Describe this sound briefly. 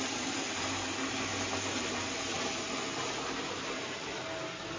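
Water running hard from a tap into a bathtub as the bath fills.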